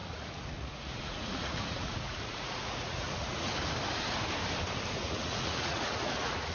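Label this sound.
ocean surf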